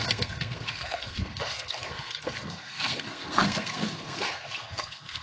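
Water splashing and trickling against the side of an outrigger fishing boat, with scattered small knocks.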